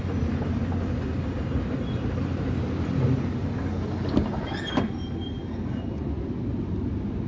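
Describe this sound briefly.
Scania R450 tractor unit's 13-litre inline-six diesel idling with a steady low rumble.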